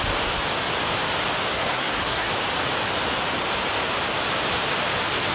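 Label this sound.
wind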